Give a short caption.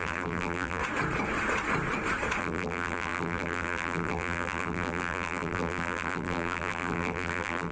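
Old tug boat diesel engine with open valve gear, running steadily with a regular beat.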